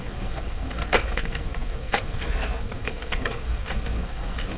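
Computer keyboard keys being pressed in an irregular run of clicks as text is entered into a file.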